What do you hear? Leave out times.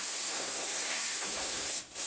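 Steady loud hissing noise of cup heat-transfer printing machines running on a factory floor. It is broken several times by brief, sudden dips in level.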